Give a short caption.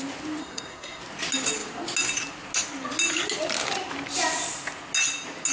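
A metal spoon and chopsticks clink and scrape against a ceramic plate as sticky instant black bean sauce noodles are tossed.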